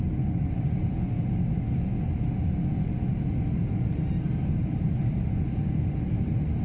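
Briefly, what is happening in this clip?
Steady low roar of a jet airliner's engines and rushing air heard inside the cabin.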